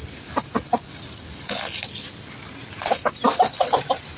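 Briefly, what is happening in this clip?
Chickens clucking in short bursts, mixed with close rustling and snapping of herb stems being picked by hand.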